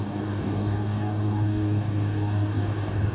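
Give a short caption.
Fendt 409 Farmer Vario tractor's diesel engine running steadily under load while mowing with a Pöttinger disc mower, growing steadily louder as the tractor approaches.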